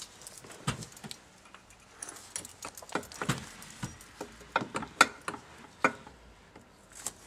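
Irregular light metallic clicks and taps as the shifter parts and shift rail of an NV3500 manual transmission are worked by hand on the open case.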